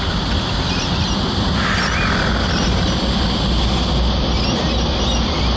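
Steady outdoor background noise with a low rumble, and a few faint bird chirps about one and a half seconds in.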